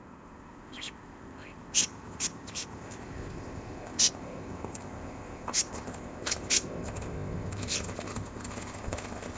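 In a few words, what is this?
budgie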